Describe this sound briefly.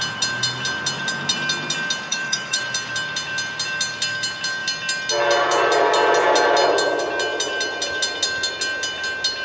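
Approaching Amtrak passenger train's horn sounding two long blasts for the crossing.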